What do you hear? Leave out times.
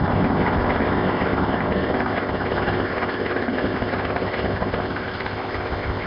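Black Hawk–type military helicopter flying in low and descending to land.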